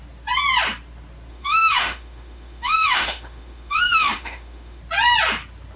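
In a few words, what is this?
office chair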